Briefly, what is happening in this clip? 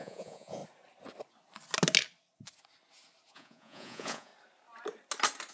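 Kitchen items being rummaged and handled: a string of irregular clatters and knocks, in clusters with short pauses, mixed with the rub and thump of a handheld phone being moved about.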